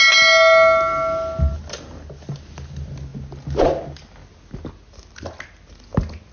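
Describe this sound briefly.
Knocks and clunks of hands and tools working on metal parts inside a machine cabinet.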